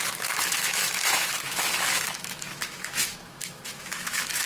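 Clear plastic bags crinkling and crackling as a packet of small bagged diamond-painting drills is unwrapped and the bags are laid out by hand. Dense crinkling that thins to a few lighter crackles after about three seconds.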